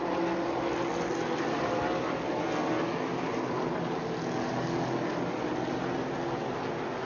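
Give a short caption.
Super Late Model stock cars' V8 engines racing around an oval track, several engine notes rising and falling in pitch without a break.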